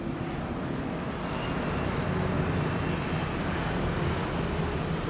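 Steady roadside street noise: a constant low rumble under an even hiss, with no distinct events.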